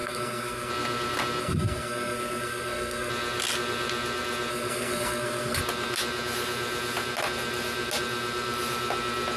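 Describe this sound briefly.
Laptop being handled and moved on a work mat: scattered sharp clicks and knocks of plastic and parts, about six of them.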